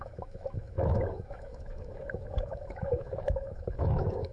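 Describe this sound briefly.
Underwater sound heard through a diver's camera: a steady hum with about a dozen dull thumps and rushes of water as the spearfisherman swims and kicks his fins.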